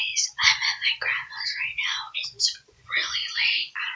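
A girl whispering close to the microphone, a run of hushed speech with short pauses.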